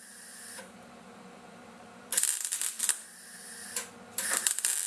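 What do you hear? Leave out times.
Wire-feed (MIG) welder crackling and sizzling as it lays short tack welds on a thin steel patch panel. There are three separate bursts.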